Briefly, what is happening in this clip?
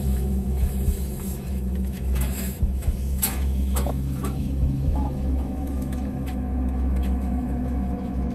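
Low, steady rumbling drone of an ambient horror score.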